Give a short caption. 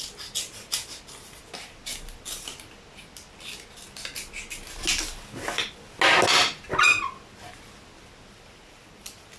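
Scissors snipping: a string of short, irregular cuts.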